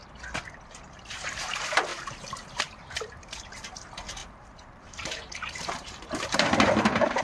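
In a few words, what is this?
crow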